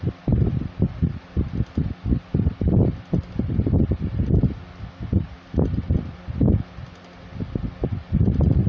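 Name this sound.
microphone buffeting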